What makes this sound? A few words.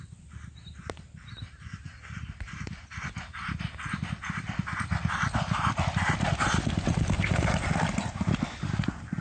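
galloping horse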